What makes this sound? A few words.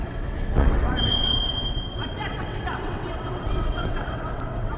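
coach shouting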